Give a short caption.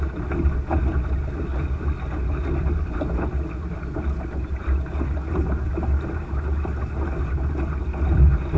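A Thistle sailing dinghy under sail: wind buffeting the microphone with a steady low rumble over the wash of water along the hull.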